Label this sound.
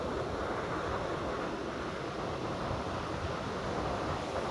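wind and surf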